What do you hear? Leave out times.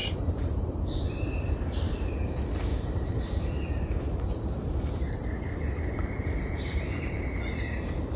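Steady high-pitched drone of a rainforest insect chorus.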